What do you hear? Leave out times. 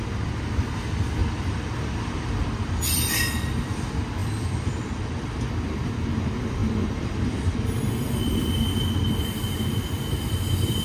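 Freight train of open box wagons rolling past close by.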